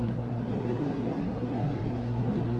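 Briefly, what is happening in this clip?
A boat's engine running steadily under way, a low even drone, with the rush of water churned up past the hull.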